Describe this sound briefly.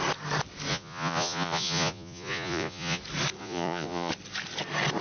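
A hand scraping and squishing through a heap of cooked chicken, eggs and food scraps on a plate, played in reverse: a run of irregular scrapes and rustles with short pauses.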